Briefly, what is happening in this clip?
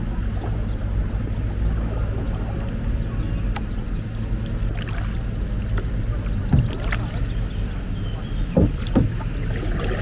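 Kayak on a calm river: light water splashes and drips from paddle strokes over a steady low rumble.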